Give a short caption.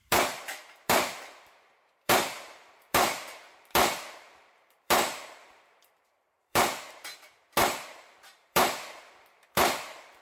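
Sig P365 pistol firing at steel silhouette targets, each shot with the clang of the steel and a short ringing tail.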